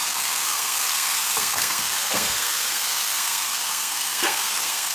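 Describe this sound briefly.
Sliced ridge gourd sizzling in hot oil over browned onions in a metal kadhai.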